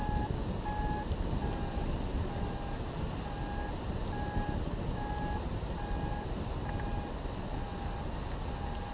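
Hang glider variometer beeping steadily, about three short beeps every two seconds at a nearly constant pitch, the sign of a gentle climb in light lift. Under it, the rush of wind across the microphone.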